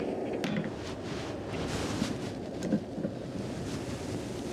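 Butane camping stove burner running with a steady rushing hiss under a hot-sandwich maker, with a few light metal clicks as the pan's hinged halves are handled.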